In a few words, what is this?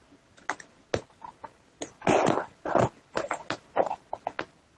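clicks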